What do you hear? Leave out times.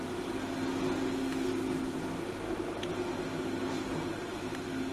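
Sonic electric toothbrush buzzing steadily against a metal plate, a constant mid-low hum with a few faint ticks.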